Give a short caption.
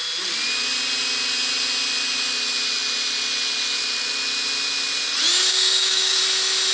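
Cordless drill spinning a brass tap spindle held in its chuck against steel wool for polishing.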